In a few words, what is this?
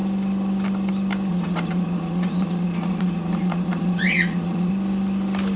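dove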